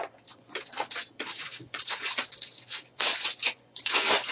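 A trading card pack wrapper being pulled out and torn open, crinkling in a series of short rustling rasps that are loudest about three and four seconds in.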